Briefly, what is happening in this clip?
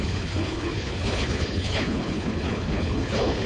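Freight train of covered hopper wagons rolling past at speed: a steady rumble of steel wheels on the rails.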